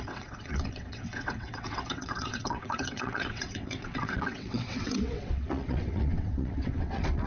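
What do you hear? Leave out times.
Water poured from a plastic bottle trickling and dripping into the reservoir of an AC condensate pump, filling it to test whether the pump will switch on. Faint, with small irregular drips and ticks throughout.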